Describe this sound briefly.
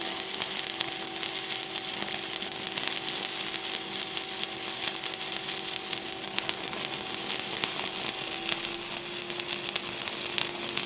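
Stick (shielded metal arc) welding with a 7018 electrode at about 105 amps on thick steel: the arc burns in an unbroken, steady crackling sizzle as the pass is run.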